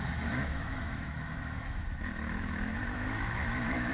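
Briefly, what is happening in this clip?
Motocross bike's engine revving hard and dropping back again and again as it is ridden.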